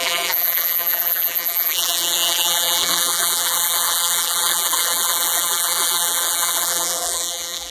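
Power drill boring through steel square tubing, running steadily, then fading out near the end.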